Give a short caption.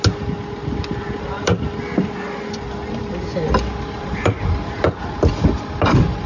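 Heavy cleaver chopping black trevally on a wooden log chopping block.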